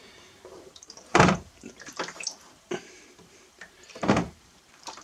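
Two dull knocks, about one and a half seconds in and again a little after four seconds, with a few lighter clicks between: a darkroom processing tray holding a print in chemistry being handled, the liquid moving in it.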